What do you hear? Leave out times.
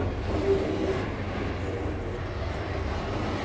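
Loaded HPT hopper wagons of a freight train rolling past, a steady rumble of steel wheels on the rails with a few faint clicks.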